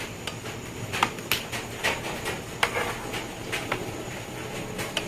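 Irregular light clicks and taps on a hard floor from kittens playing with a dangled charging cable: paws, claws and the plug end striking the floor, with a couple of sharper clicks.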